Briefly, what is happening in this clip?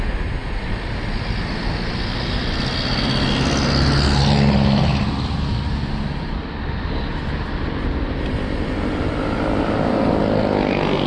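Wind rushing over the microphone on a fast bicycle descent.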